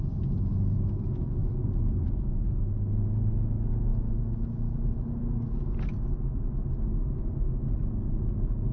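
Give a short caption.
BMW car on a race track heard from inside the cabin: a steady low drone of engine and road rumble, the engine tone swelling and easing a few times with the throttle.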